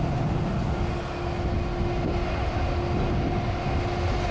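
Steady drone of idling machinery: a low rumble under a constant, even hum.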